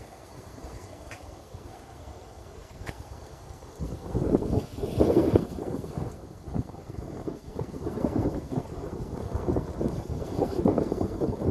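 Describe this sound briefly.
Wind buffeting the microphone outdoors, in irregular gusts.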